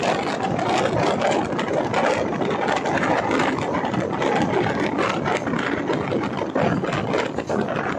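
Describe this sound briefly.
Running noise of an LHB passenger train heard on board.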